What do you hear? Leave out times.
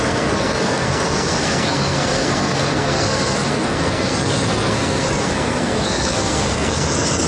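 Steady rush of wind on the microphone from a moving boat, over the low hum of the boat's motor.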